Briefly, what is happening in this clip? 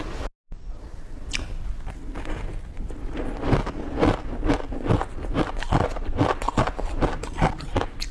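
Close-up crunching and chewing of refrozen shaved ice in the mouth: crisp crunches one after another.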